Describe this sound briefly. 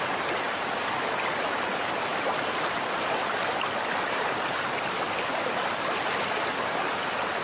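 Running water flowing steadily as an even rushing, with faint scattered drips and splashes.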